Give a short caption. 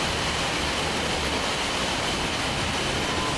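Textile mill's yarn-winding machines running: a steady, dense noise with a faint high whine held throughout.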